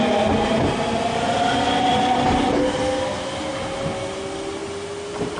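JR Shikoku electric train running away along the track, its motors whining in several steady tones that drift slightly lower. Wheels clack over rail joints about half a second in, near two and a half seconds in and again near the end, and the sound fades as the train moves off.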